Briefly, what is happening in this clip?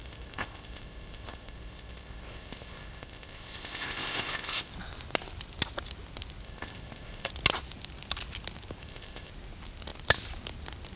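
Small wood campfire of dry twigs and branches crackling, with irregular sharp pops.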